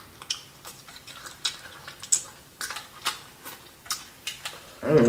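Close-up mouth sounds of chewing seafood-boil food: scattered, irregular soft wet clicks and smacks. A short hum of the voice comes near the end.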